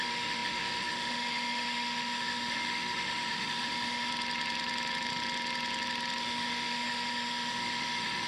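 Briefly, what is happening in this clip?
Hitachi DK522C-10 hard drive running hdmotion: its spindle whines steadily while the head actuator seeks back and forth in a rapid, continuous chatter.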